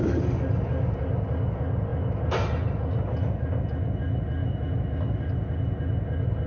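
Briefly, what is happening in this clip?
Norfolk Southern EMD SD60E diesel locomotive rolling slowly past with a covered hopper.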